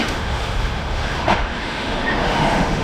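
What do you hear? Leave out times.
Electric RC truck's brushless motor whining, its pitch rising and falling with the throttle.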